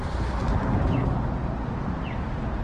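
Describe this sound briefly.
Steady city street traffic: vehicles running and passing on the road.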